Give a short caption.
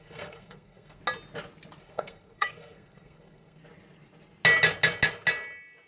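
Wooden spoon stirring spiced chicken pieces in a metal pot, scraping and knocking against the pot over a faint sizzle of frying.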